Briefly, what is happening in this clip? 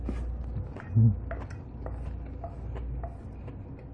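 A spoon scraping and clinking in a brass bowl of bibimbap, with small scattered ticks and scrapes and mouth sounds of chewing.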